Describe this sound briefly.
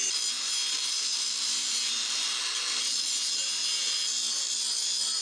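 Vulcan Omnipro 220 MIG welder's arc running on a quarter-inch steel truck frame rail.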